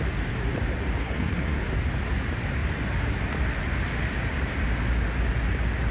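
Steady city street background noise: an even hiss over a low rumble, with no single event standing out.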